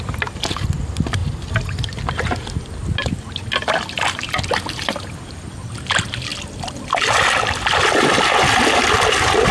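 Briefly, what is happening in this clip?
Shallow river water splashing and sloshing as someone wades and works wooden stakes and a net in it, with scattered small knocks and clicks.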